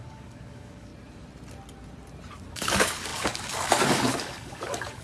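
A German Shepherd puppy entering a swimming pool: a burst of water splashing and sloshing starts about two and a half seconds in and lasts about two seconds, with a few smaller sloshes after.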